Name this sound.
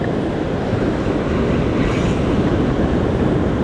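surf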